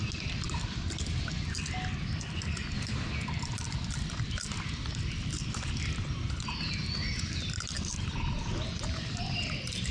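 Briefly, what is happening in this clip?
Birds chirping and calling: many short high chirps, with recurring runs of three to five short lower call notes. Scattered light clicks and a steady low rumble sit underneath.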